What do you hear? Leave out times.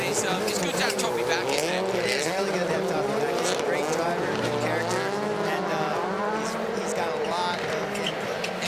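Several rallycross supercars racing in a close pack, their engines revving hard with pitches rising and falling through gear changes and corners.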